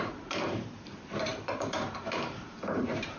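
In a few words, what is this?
wrench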